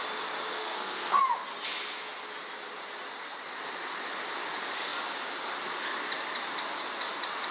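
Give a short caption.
Night chorus of crickets and other insects: a steady, high, continuous trill over a hiss.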